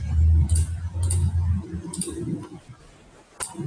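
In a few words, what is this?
computer mouse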